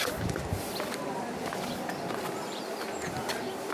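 Outdoor ambience: a faint steady hiss with scattered light clicks about every half second and a few brief high chirps.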